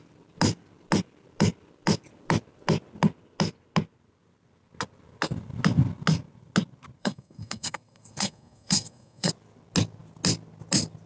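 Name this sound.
tapping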